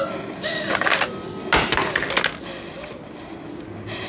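Sharp metallic clicks and clinks: one about a second in, then a quick cluster with a high, bright ringing about two seconds in.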